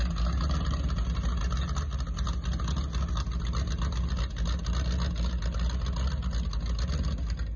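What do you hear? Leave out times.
Supercharged small-block Chevy 350 V8 with an 8-71 blower, running at a steady idle after a cold start.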